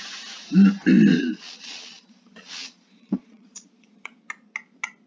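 A man clears his throat in two short rasping pushes after a breath. Then comes a run of about eight light, sharp clicks over the last two seconds.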